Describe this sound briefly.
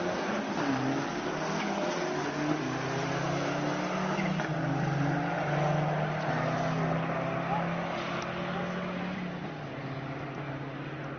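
Two turbocharged Dodge cars launching off the drag-strip start line and accelerating hard down the quarter mile. The engine pitch climbs and drops at each gear change.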